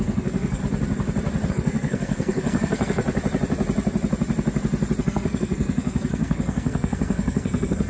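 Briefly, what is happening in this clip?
CH-47 Chinook tandem-rotor helicopter hovering low, its rotors beating in a fast, steady, loud pulse.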